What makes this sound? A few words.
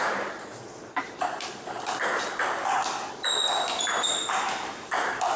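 table tennis ball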